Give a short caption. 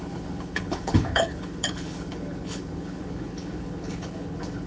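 Kitchen equipment, parts of an electric blender among it, being handled and set down on a granite countertop: scattered knocks and clinks in small clusters over a steady low hum.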